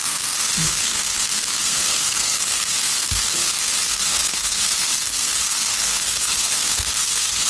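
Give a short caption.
Minced-beef tteokgalbi patties sizzling steadily in hot oil in a frying pan while a wooden spatula turns them over, with a couple of soft knocks as they are flipped.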